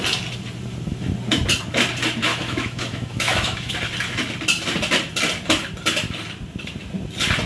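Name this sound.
cookware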